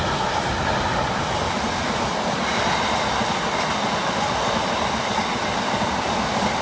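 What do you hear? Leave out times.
Freight train passing close by at speed.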